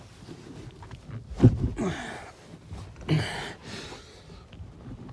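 Bumps and rustling of a man moving about a car's rear seat area, with a short grunt about one and a half seconds in and a breathy burst a second and a half later, and a low thump near the end.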